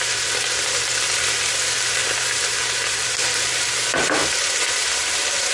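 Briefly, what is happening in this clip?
Chopped onion, celery and carrot sizzling gently in melted butter in an enameled cast-iron Dutch oven as they start to sweat.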